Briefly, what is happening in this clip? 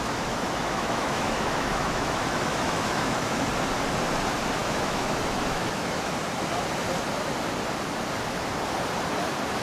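Ocean surf breaking and washing in a steady rush.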